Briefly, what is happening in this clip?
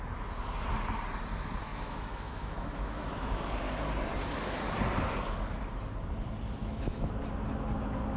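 Road traffic passing close by: about four vehicles go by in turn.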